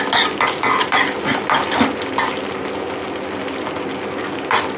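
Spatula scraping and clinking against a metal pan while stirring a thick chili paste: a quick run of strokes in the first two and a half seconds, then one more near the end, over a faint steady hum.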